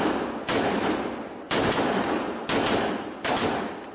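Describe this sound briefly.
Semi-automatic gunfire from an AR-15 carbine converted to .45 ACP with a 1911-magazine adapter.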